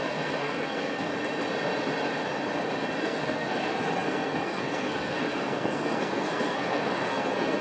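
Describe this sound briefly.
Railroad tank cars of an ethanol train rolling past.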